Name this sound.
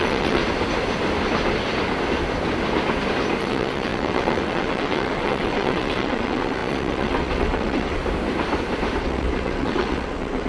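freight train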